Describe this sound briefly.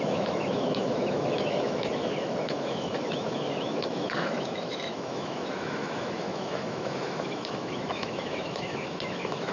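Soccer balls being kicked one after another in a shooting drill: short sharp thuds of boot on ball.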